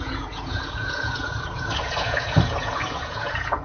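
Water being poured from a glass into a steel pot of raw beef pieces, splashing and filling. A dull knock about two and a half seconds in, and a couple of sharp clicks near the end.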